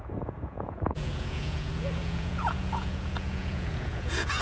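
Vehicle driving on a dirt road: a steady engine drone with tyre and wind noise, starting abruptly about a second in after a few irregular knocks, with a short louder burst near the end.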